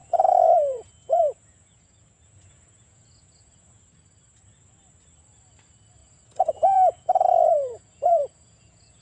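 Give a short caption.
Spotted dove (tekukur) cooing.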